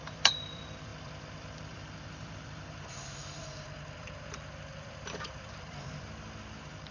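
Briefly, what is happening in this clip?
Geoprobe direct-push drill rig's percussion hammer driving rods into the ground.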